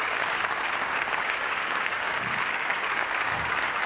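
Audience applauding steadily, a dense, even clapping throughout.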